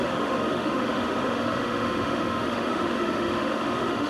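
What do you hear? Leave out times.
A motor running steadily: a constant hum with several fixed tones over a rough rumble, unchanging throughout.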